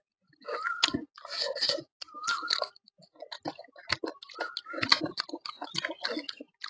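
Close-up wet chewing and smacking mouth clicks of a person eating rice and vegetables. They come in short spells with brief pauses between.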